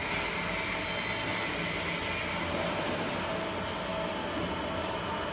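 TSJ-5000L concentric double-axle platform mixer running, its drive turning the central agitator shaft and the wall-scraper frame inside the stainless steel tank: a steady machine hum with a thin high whine.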